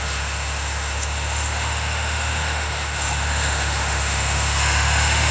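Engine of a Yamaha Rhino side-by-side UTV running steadily as it tows snow tubes, getting louder toward the end as it comes closer.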